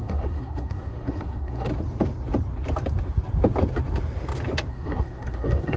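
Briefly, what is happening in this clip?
Wiring harnesses and plastic connectors being handled behind a car dashboard.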